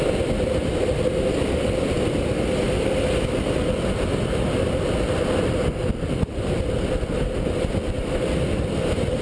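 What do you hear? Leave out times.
Steady rush of wind buffeting a helmet-mounted camera microphone at downhill longboarding speed, mixed with the rolling roar of longboard wheels on asphalt, with two brief dips in the noise.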